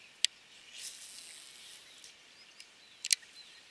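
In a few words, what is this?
birds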